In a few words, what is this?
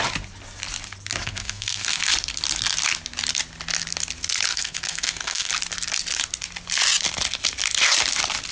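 card pack wrapper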